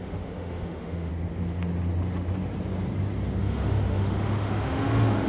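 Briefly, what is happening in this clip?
A Citroën Berlingo van's engine running as it pushes through a flooded ford, with water rushing around it; this cuts off suddenly.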